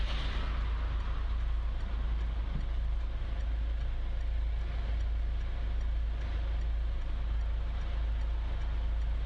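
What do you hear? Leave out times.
Steady low rumble of a car idling, heard from inside the cabin while it stands at a junction. Other cars pass in front a few times, each a brief swell of road noise.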